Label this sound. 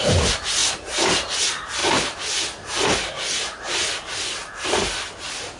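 chalkboard wiping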